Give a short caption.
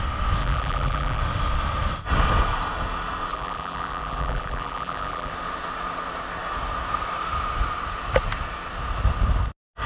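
Wind rushing over the camera microphone with a motorcycle engine running at a steady cruise and tyre noise on the road.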